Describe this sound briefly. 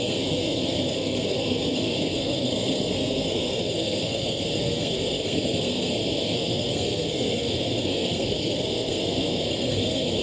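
F/A-18 fighter jet's engines and airflow heard from inside the cockpit, a loud, steady noise during the approach to a carrier landing.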